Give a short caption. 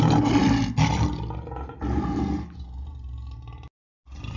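Several loud, rough animal calls in a row.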